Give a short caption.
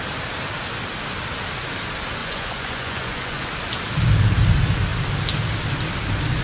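Steady rain with scattered drops, and two low rolls of thunder.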